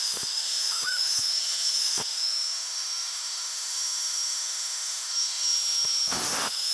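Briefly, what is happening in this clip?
Handheld electric angle grinder with an abrasive disc grinding a steel cleaver blade: a high motor whine that dips and wavers in pitch as the disc bites into the steel, steadier while the blade is briefly lifted away, with frequent clicks and knocks from the blade against the disc and plank.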